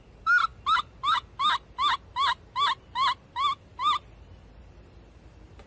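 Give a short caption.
Baby monkey screaming.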